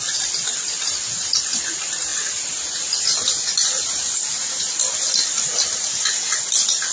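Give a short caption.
Meat sizzling on a wire grill over glowing charcoal: a steady hiss with many small, irregular pops and crackles from the fat.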